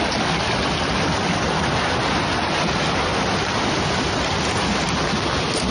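Shallow creek water running steadily over rocks and shale.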